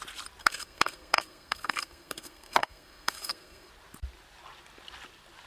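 A utensil clicking and knocking against cookware as chopped chili paste is tipped and scraped into the pan: a quick run of sharp clicks in the first half, fewer later.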